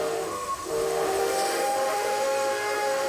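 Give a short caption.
Steam whistles on several passing Shay geared steam locomotives, blowing long chord-like blasts almost without pause.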